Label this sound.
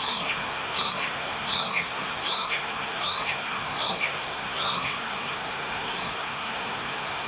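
animal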